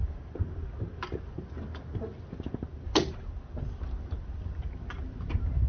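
A 1966 Ford Mustang's convertible top frame is raised and lowered by hand. Scattered clicks and knocks come from the bows and stretched vinyl, with one sharp click about three seconds in, over a low rumble.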